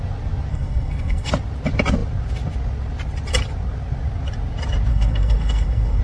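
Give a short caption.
Light handling noise of wooden furniture parts: a few short knocks and clicks as a curved wooden bracket is fitted against a turned wooden table leg, over a low steady hum.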